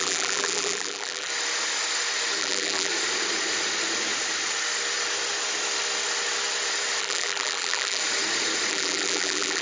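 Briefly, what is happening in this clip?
CNC-converted 9x20 benchtop metal lathe running a turning cycle on a bracket spacer, the spindle spinning while a carbide insert feeds across the part.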